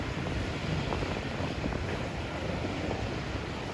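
Wind buffeting the microphone over the low rumble of a slowly moving rail train.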